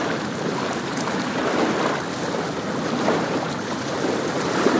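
Steady rushing water ambience, like surf or a stream, with no bass or beat; it fades in quickly at the start.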